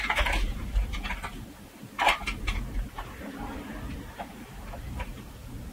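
Small clicks and rattles of power-cable connectors being handled and plugged in on an open metal mining-rig frame, with a few rustles of cable and a sharper click about two seconds in.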